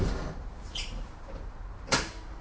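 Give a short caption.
Vintage streetcar heard from inside: a low rumble.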